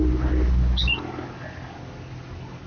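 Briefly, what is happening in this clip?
Homemade PVC-pipe rubber-band shooter firing at plastic cups: sharp snaps of the band being released and the shot striking.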